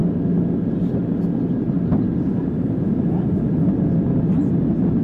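Steady cabin noise of an Airbus airliner in descent: a loud, even drone of the underwing jet engine and rushing airflow, heard from a window seat.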